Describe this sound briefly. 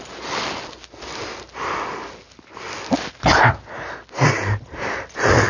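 A dog snorting and huffing close to the microphone during rough play, a string of short, noisy breaths with a low grunt or two and rustling in between.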